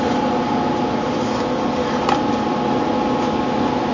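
Steady machine hum and fan whir from the running welder and fan, holding several constant tones, with one faint click a little past the middle.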